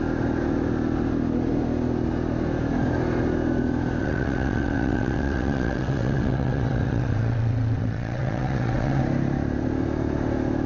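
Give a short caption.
ATV engine running under way on a dirt trail, its pitch stepping up and down several times as the throttle is worked.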